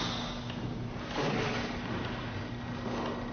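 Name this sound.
room tone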